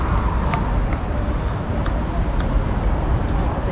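Steady outdoor ambience of an open-air shopping plaza: an even background noise with a low rumble, faint voices and a few light clicks.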